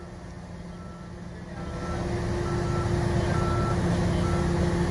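Heavy-equipment diesel engine running and revving up about two seconds in, with a high warning beeper sounding short beeps at uneven intervals.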